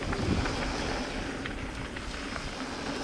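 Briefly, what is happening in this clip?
Mountain bike riding fast down a dirt trail: wind buffets the microphone, and tyres and frame rattle and knock over bumps, the noise swelling and easing with speed.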